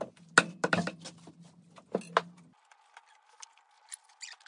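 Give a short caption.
Metal engine parts clinking and clattering as they are handled, over a steady low hum.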